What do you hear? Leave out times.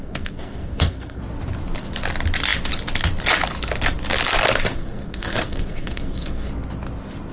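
Foil wrapper of an Elite Extra Edition baseball-card pack being torn open and crinkled by hand.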